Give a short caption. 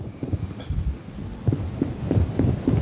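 Finger-on-finger chest percussion.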